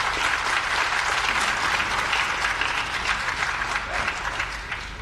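A crowd applauding, a dense patter of many hands clapping that thins out near the end.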